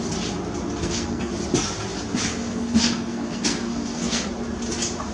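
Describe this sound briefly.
Cabin noise inside a MAN Lion's City G articulated city bus under way: a steady engine hum with road noise, easing gradually over the stretch, and scattered sharp clicks and rattles from the interior fittings.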